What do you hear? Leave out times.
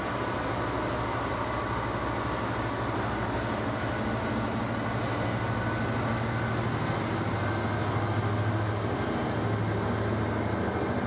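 Class 66 diesel-electric locomotive's two-stroke diesel engine growing steadily louder as it approaches hauling a container freight train.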